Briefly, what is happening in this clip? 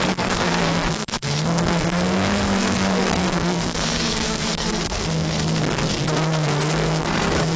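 Multirotor drone's motors and propellers buzzing loudly as heard from the onboard camera.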